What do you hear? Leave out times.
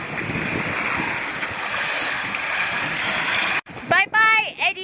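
Wind and water rushing past a sailboat under way at sea.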